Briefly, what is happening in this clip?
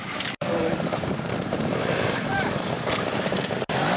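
Trial motorcycle engines revved in short bursts as the bikes climb and hop over obstacles, each rev swelling up and falling away, several times over.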